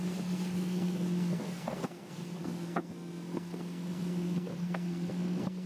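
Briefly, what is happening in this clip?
Motorboat engine running at a steady speed while towing, with the wake churning and splashing behind the boat and wind buffeting the microphone.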